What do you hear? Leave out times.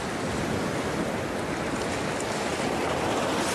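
Surf on a sandy beach.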